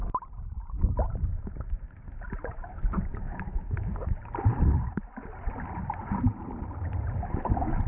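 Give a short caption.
Muffled rushing and gurgling of water against a camera held underwater while snorkeling.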